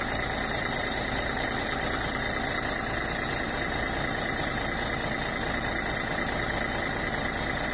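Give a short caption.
Rear-mounted MAN D28 diesel engine of a MAN NL 263 city bus idling steadily, heard from behind the bus.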